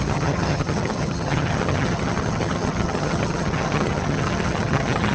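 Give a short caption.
3DR Solo quadcopter's four electric motors and propellers whirring loudly and steadily as it lifts off and climbs, heard through its onboard GoPro, with wind buffeting the microphone.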